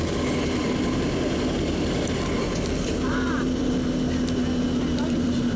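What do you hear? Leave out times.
Bus engine and road noise heard from inside the passenger cabin while the bus is moving.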